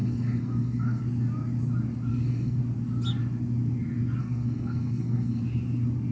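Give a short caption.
A steady low machine hum, with faint short chirps scattered over it.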